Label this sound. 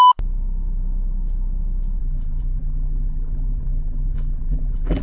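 car cabin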